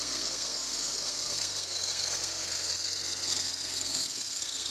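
Engine of a tube-framed off-road challenge truck running steadily as the truck drives across loose sandy ground and pulls up close.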